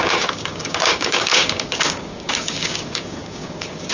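Clear plastic snack bag crinkling and crackling as it is handled, in a quick run of sharp crackles over the first two seconds, then a few scattered ones.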